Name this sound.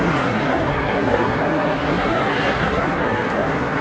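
distant traffic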